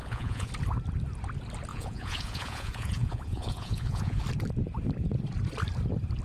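Hands groping in shallow water and mud: irregular splashing and sloshing over a steady rumble of wind on the microphone.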